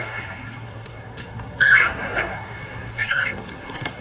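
Two short high-pitched gull calls, each falling at its end: one about two seconds in and a second, fainter one about a second later. A faint steady hiss runs underneath.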